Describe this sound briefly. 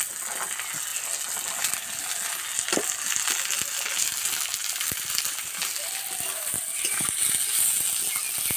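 Chopped vegetables sizzling in hot ghee and oil in a kadai, a steady frying hiss, with the metal spatula clicking and scraping against the pan as they are tipped in and stirred.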